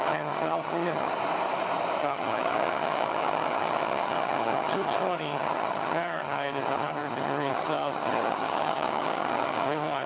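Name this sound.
gas torch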